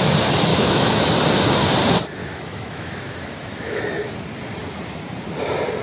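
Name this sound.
wind noise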